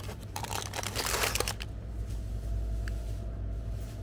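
Plastic ice cream wrappers crinkling as a hand rummages through packets in a chest freezer, for about a second and a half, then dying away over a steady low hum.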